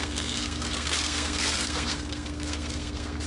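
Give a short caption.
Mustard green leaves rustling and crinkling as a hand handles and cuts the leafy stalks, in irregular bursts over a steady low hum.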